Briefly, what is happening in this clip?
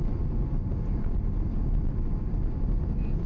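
Cabin noise inside a Boeing 787-9 Dreamliner on approach: a steady, loud rumble of the engines and rushing air.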